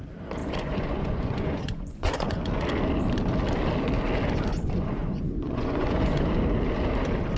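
Mountain bike riding fast over steel grating and concrete: tyre rumble and wind buffeting on the camera's microphone, with a sharp thud about two seconds in.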